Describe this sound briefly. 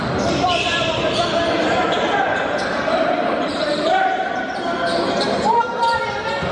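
Live sound of an indoor basketball game: the ball bouncing on the hardwood court amid players' and spectators' shouting, echoing in a large gym hall.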